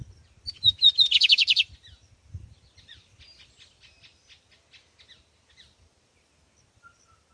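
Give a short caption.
Male lined seedeater singing in its cage.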